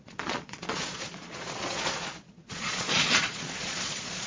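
Rustling and handling noise as a necklace on its cardboard display card is put aside and the next one is picked up. The noise comes in two stretches, with a short break about halfway.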